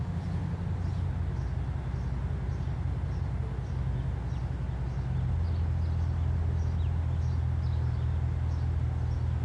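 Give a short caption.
A steady low rumble that shifts in level a few times, with faint, short, high bird chirps repeating throughout.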